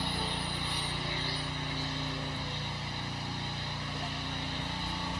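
Pressure washer spraying a jet of water onto a car body: the hiss of the spray over the steady hum of the machine's pump.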